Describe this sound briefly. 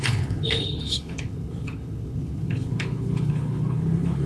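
Small die-cast toy police pickup truck being handled: a string of light metal-and-plastic clicks and rattles as its doors and parts are worked.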